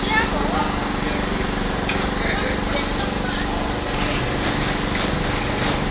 野柳, Wanli Dist., New Taipei City - Yehliu
新北市 (New Taipei City), 中華民國, 25 June 2012